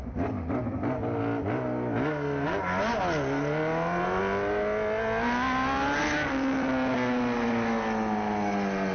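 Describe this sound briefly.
Motorcycle engine being ridden hard.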